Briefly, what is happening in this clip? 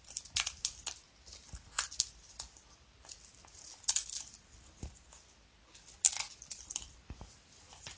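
African grey parrot eating from a bag of seed mix: irregular small crunches and crackles as it cracks seeds, mixed with the crinkle of the plastic bag as its beak digs in.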